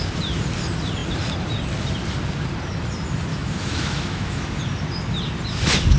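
Outdoor lakeside ambience: a steady low rumble with small birds chirping faintly throughout. About six seconds in comes a brief knock and low thump as the angler stands up on the wooden peg to throw a ball of groundbait.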